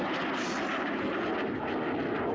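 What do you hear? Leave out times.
Jet noise from Aermacchi MB-339 PAN aerobatic jets, each with a single Rolls-Royce Viper turbojet. The sound is a steady, even rush.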